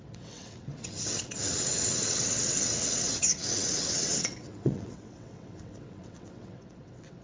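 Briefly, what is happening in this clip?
Aerosol circuit cleaner hissing from a spray can onto a laptop motherboard. It comes in bursts.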